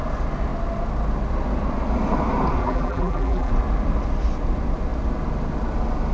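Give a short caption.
A passing car's engine heard from inside a stopped car.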